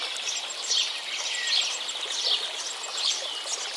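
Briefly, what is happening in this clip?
A chorus of small birds chirping and singing continuously, with many quick overlapping calls, over a soft steady hiss.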